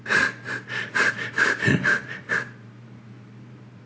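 A person making a quick run of about seven short breathy sounds over two seconds or so, then quiet room noise.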